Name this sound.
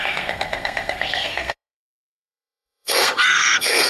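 animal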